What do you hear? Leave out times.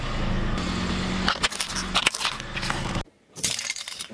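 A car tyre rolling slowly over brittle objects and crushing them, with dense cracking and crunching over a low engine hum.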